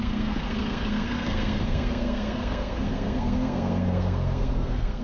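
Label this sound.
motorhome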